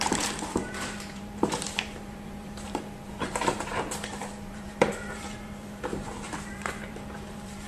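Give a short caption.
Cardboard box and plastic-wrapped parts of a GIVI rack kit being unpacked by hand: plastic bags crinkling, cardboard flaps and parts knocking and rustling in irregular bursts.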